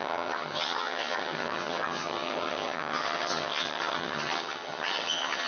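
Table tennis balls clicking off bats and tables in quick, irregular rallies, with a background murmur of voices.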